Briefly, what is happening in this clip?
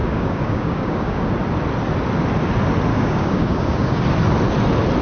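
Shallow surf washing in and out over sand.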